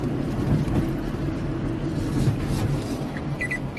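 Steady low rumble of a car heard from inside the cabin while driving.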